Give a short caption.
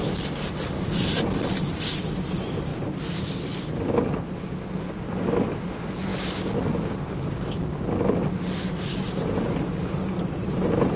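Steady drone of a car cabin on the road, with the shiny rain suit's fabric rustling and crinkling in irregular bursts as the wearer moves against the seatbelt and seat.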